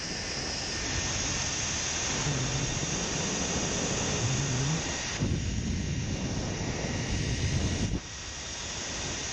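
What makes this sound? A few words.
zip line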